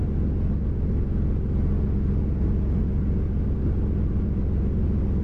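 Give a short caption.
Fishing boat's engine running steadily at close range: a loud, unbroken low drone with a steady hum.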